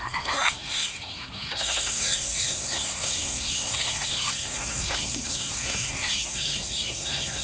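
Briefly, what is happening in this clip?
Parrots in a tree calling: many short squawks and chirps overlapping throughout.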